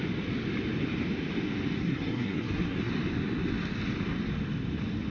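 Steady rush of wind buffeting the microphone over shallow surf washing in and out.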